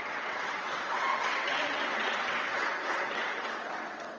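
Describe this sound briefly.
Audience applauding.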